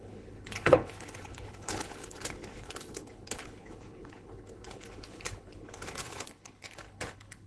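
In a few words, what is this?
baking paper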